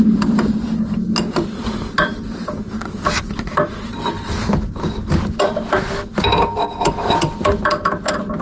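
Hands and a tool working on hydraulic hose fittings in a mini excavator's engine bay: scattered clicks, knocks and rubbing of hoses in their plastic wrap, with a few short metallic clinks about two thirds of the way through as a fitting is tightened.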